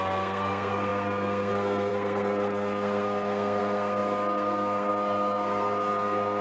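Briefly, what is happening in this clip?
Petrol backpack leaf blower running steadily at high throttle, an engine drone with a whine from the fan.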